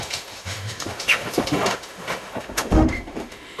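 Short dog sounds from a small dog amid scattered knocks, steps and handling noises in a hallway, with one heavy thump about three seconds in.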